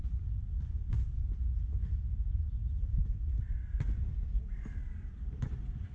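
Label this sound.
animal call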